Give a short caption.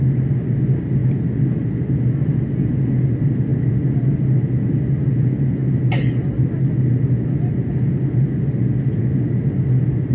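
Steady cabin drone of an Airbus A330-900neo heard from a window seat: its Rolls-Royce Trent 7000 engines and the airflow make a deep, even rumble with a low hum.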